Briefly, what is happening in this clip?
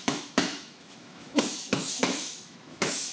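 Boxing gloves punching focus mitts in a fast multi-punch combination.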